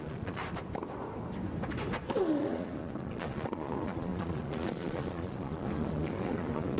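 Tennis rally on a grass court: racquets striking the ball with sharp cracks back and forth, and one short player's grunt falling in pitch on a shot about two seconds in, over the steady murmur of a stadium crowd.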